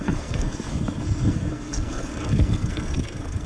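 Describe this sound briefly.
Mountain bike riding along a dirt trail: a steady rumble of the tyres rolling over dirt and stones, with small rattles and clicks from the bike.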